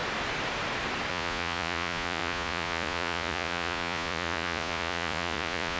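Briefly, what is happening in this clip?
Waterfall: a steady, even rush of falling water, more hiss than rumble.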